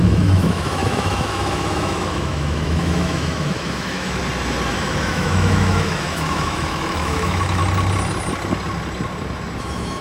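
Diesel engine of an Orion V transit bus, a low steady drone. It is loudest at the start as the bus slows in to the curb, then settles to idling, with the engine note swelling and easing a couple of times.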